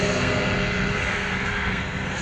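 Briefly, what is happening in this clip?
Radio-control model aircraft's motor and propeller heard in flight from a distance as a steady, many-toned drone; the plane is fitted with an undersized propeller.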